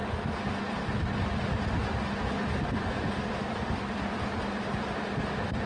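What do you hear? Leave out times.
Whiteboard marker writing on a whiteboard.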